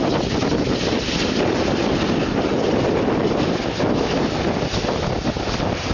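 Jet engines of a twin-engine Boeing 777 rolling along the runway, a steady rumble mixed with heavy wind buffeting on the microphone.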